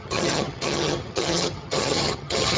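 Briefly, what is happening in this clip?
Cordless electric ratchet run in six short bursts, backing out a small 5.5 mm screw on the heater-core hose port clamp.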